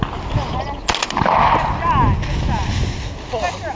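A shotgun fires once, a sharp blast about a second in, on an upland bird hunt.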